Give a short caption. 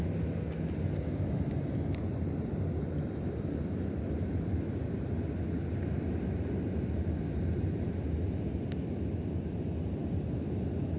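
Steady low rumble of wind buffeting the phone's microphone outdoors, unbroken and without rises or pauses.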